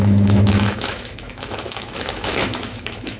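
Clear plastic clothing bag crinkling and crackling as it is handled, with sharper crackles near the end. A steady low hum cuts off about half a second in.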